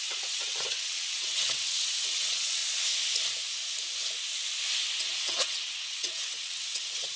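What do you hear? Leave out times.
Jackfruit curry sizzling in a metal kadhai while a spatula stirs and scrapes it, with frequent clicks and knocks against the pan.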